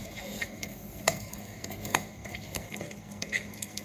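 Oranges being hand-squeezed for juice: a few faint, scattered clicks and light handling sounds.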